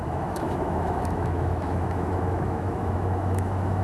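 A steady low hum over an even background rumble, with a few faint light ticks.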